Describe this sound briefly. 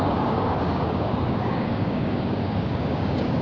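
Steady wind noise buffeting the microphone, an even low rumbling hiss with no distinct animal calls standing out.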